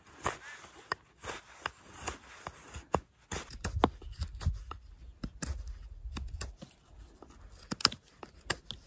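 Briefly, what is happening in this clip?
Myerchin rigging knife's stainless steel blade shaving a partially dry green stick: a series of short, irregular scraping cuts as strips of wood are carved off.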